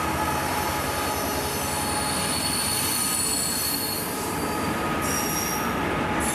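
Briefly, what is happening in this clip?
DB Cargo Class 66 diesel locomotive hauling a freight train of covered wagons slowly past.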